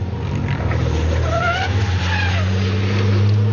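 Racing trucks' diesel engines running through a corner as a pack passes, a steady low drone, with a brief wavering squeal about one and a half seconds in.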